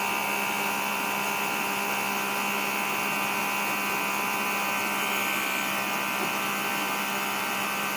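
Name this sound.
handheld vacuum sealer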